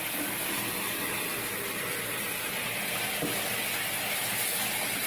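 Shower water running steadily into a bathtub, with a single short knock about three seconds in.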